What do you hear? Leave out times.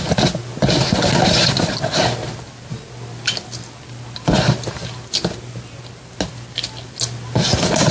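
Glitter glue and borax mixture being worked by hand into slime: spells of sticky crackling and squishing, four bouts with short pauses between.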